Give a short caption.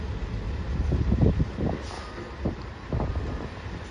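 A diesel fire engine backing up.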